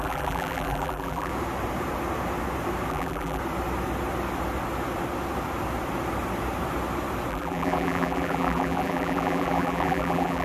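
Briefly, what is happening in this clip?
Steady roar of a Boeing 757's cabin at cruise altitude: engine and airflow noise, with a few faint steady tones.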